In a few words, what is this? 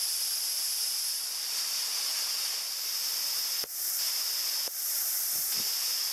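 waterfall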